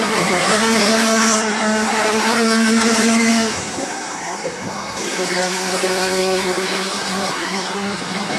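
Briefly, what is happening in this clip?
Several Rotax Max Junior karts' single-cylinder two-stroke engines running together, their pitch rising and falling as the throttle opens and closes.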